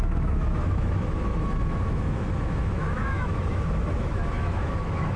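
A car ferry's engine running steadily under way, a loud low rumble with a thin steady whine above it, and passengers' voices in the background.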